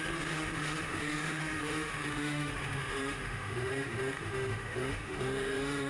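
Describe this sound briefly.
Arctic Cat M7 snowmobile's two-stroke twin engine running under throttle, its pitch repeatedly climbing and falling as the rider opens and eases the throttle.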